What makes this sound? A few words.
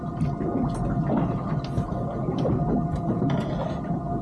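fishing tackle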